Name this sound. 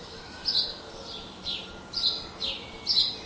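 bird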